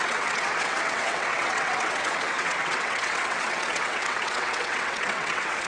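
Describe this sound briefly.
The a cappella group's final held chord fades away.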